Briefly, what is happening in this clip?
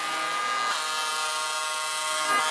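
Truck air horns sounding long, steady chords of several tones at once, the chord changing a few times.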